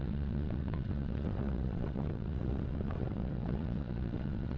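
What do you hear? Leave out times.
ATV engine running steadily while riding along a dirt trail.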